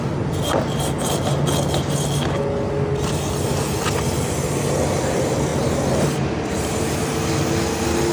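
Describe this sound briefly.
Aerosol contact cleaner hissing through a straw onto a metal EGR housing, with rubbing and scrubbing as the part is cleaned and handled, over a steady low hum.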